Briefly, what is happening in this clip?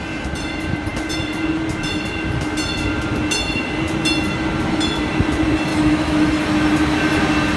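Light-rail train running: a steady hum carrying several steady tones.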